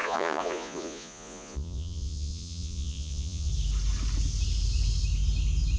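For about two seconds, light, irregular splashing and dripping of water off a kayak paddle. Then a steady low wind rumble on the microphone, with insects chirping faintly and high above it.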